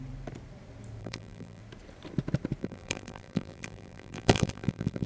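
Computer keyboard keystrokes: a quick irregular run of key clicks starting about two seconds in, with a louder pair of clicks near the end.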